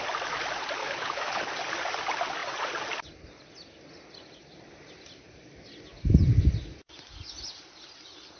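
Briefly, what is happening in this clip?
Outdoor ambience in short spliced pieces.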